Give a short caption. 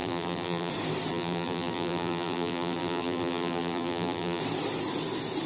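Semi-automatic maxi-roll tissue cutting and rewinding machine running at a steady speed: a continuous mechanical hum with a low steady drone.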